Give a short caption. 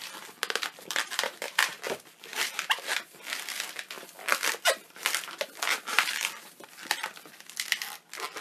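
A long latex modelling balloon being twisted and handled: a busy run of short rubbing and squeaking sounds as bubbles are twisted and locked together.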